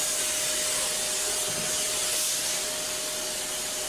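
Handheld vacuum cleaner running steadily, a constant motor whine over a hiss of rushing air, as it clears milling chips off a freshly CNC-cut plastic workpiece.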